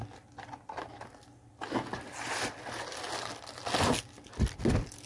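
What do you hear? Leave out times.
Snack-cake packaging handled and opened by hand: crinkling and tearing.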